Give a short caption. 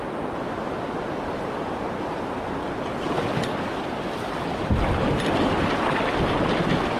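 Fast river current rushing and splashing around a kayak as it is paddled, with wind buffeting the microphone.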